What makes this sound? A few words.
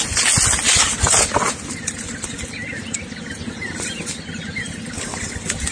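footsteps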